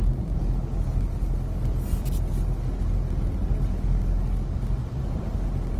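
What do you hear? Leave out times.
Steady low rumble of a car's engine and tyres on the road, heard from inside the moving vehicle.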